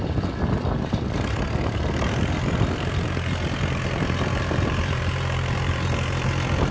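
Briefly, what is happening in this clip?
JCB 1550B loader backhoe's diesel engine running as the machine moves.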